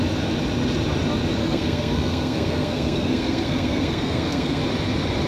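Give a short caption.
Steady flight-deck noise of a Boeing 737 on approach: loud airflow and engine/air-conditioning noise with a constant hum and a steady high tone.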